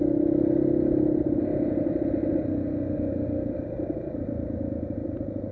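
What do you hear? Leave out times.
Yamaha TT350's air-cooled single-cylinder four-stroke engine running under way, its note dipping briefly a few times and picking up again.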